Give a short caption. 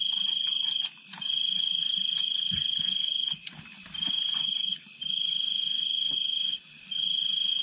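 A night-calling animal trilling.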